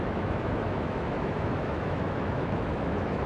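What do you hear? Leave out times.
Steady rush of shallow river water flowing over stones.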